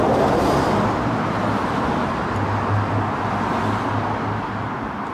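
Road traffic noise with a motor vehicle's engine hum, steady and low, easing off toward the end.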